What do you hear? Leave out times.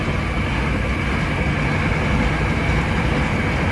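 Hankyu 7300 series electric train running at a steady speed, heard from the front cab: a steady rumble of wheels on rail with a steady high whine over it.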